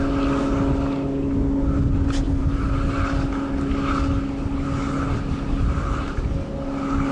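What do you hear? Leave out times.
An engine idling steadily at one unchanging pitch.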